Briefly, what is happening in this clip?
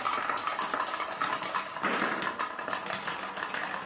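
Many glass marbles rolling and clattering down a wooden and plastic marble run, clicking against each other and against the wooden tracks and bowls.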